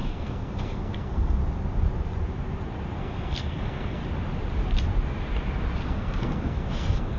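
Steady low outdoor rumble, uneven in level, with a few faint short clicks in the second half.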